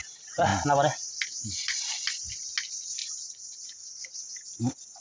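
Steady, high-pitched chorus of insects, with a few sharp clicks between about one and three seconds in.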